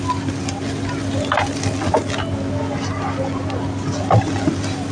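A dry sand-and-cement chunk being squeezed and crumbled by hand, the powder pouring off, with three short sharp crunches over a steady low hum.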